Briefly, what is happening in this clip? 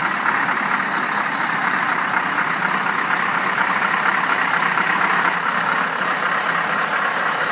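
Heavy lorry's diesel engine running steadily, with a thin high whine held over it.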